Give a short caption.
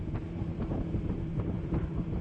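Outboard motor on a jon boat speeding up.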